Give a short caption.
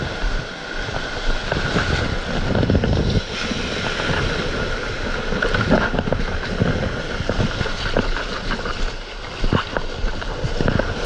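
Shallow surf washing and splashing around a stand-up paddleboard as it is pushed off and paddled out, with paddle strokes in the water and wind buffeting the microphone.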